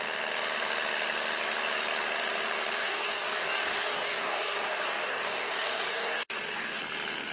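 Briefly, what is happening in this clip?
Massey Ferguson 8480's six-cylinder diesel engine running steadily under load, pulling a six-furrow mounted plough through the soil, heard through a straight-pipe exhaust.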